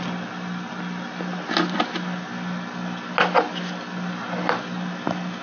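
Small aquarium air pump running with a quiet low hum that pulses two or three times a second, while a few sharp clicks sound over it, the loudest about three seconds in.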